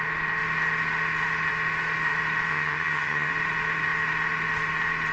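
Thermomix food processor's motor running at speed 2, stirring the warm milk, butter, yeast and sugar at 37 °C: a steady hum with a high whine.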